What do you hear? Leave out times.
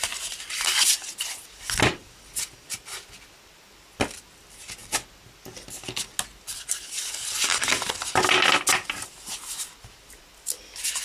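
Tarot cards being shuffled and dealt onto a glass tabletop: bursts of riffling, sliding card noise, with a few sharp taps as cards or the deck hit the glass.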